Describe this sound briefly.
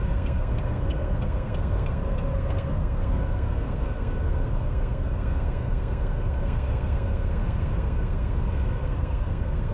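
Inside the cab of a Volvo semi-truck at highway speed: a steady engine drone with tyre and road noise.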